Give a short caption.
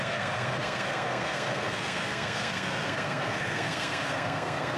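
Jet engines of a Boeing 737 airliner on the runway.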